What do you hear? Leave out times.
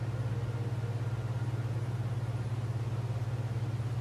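Waterfall: a steady rush of falling water over a strong, deep low rumble that does not change.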